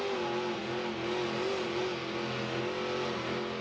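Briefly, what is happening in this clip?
Mini modified pulling tractor's engine at high revs under load, dragging the weight-transfer sled, its pitch wavering as it pulls.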